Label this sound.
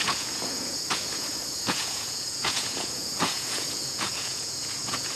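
digging tool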